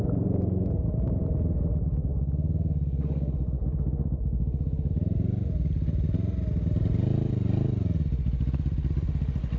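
Motorcycle engine running under way, its pitch wavering up and down about seven to eight seconds in as the revs change. From about four and a half seconds a steady hiss of rain and wet road joins it.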